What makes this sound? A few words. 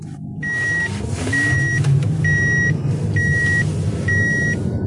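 car chime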